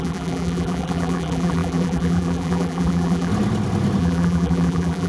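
A 4x4 crawling along at low speed, its engine running steadily, together with the noises of a broken CV joint in its drivetrain.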